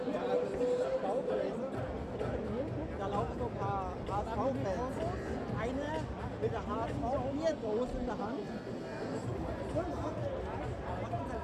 before the football match mainz 05 - hamburger sv, footbal fans of mainz 05, stadium commentator
the city, the country & me: october 16, 2010